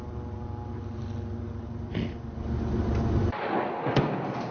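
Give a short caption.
Tracked armoured personnel carrier's engine running steadily with a low drone and a hum of even tones.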